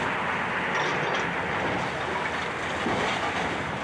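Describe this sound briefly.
Excavator running as its steel bucket breaks apart a brick chimney, bricks and rubble clattering and crashing down, with several sharp knocks.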